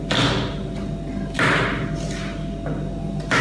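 Knife chopping down hard through food on a cutting board: three sharp strikes, each ringing on in the tiled kitchen, with lighter knocks between them.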